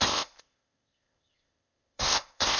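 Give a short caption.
VFC MP5A5 airsoft gun firing in three-round burst mode.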